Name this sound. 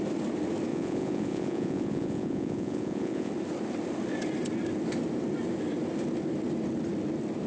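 airliner cabin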